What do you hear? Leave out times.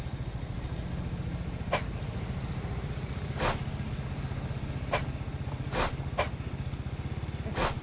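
Motorcycle engine running at a steady low pitch while riding.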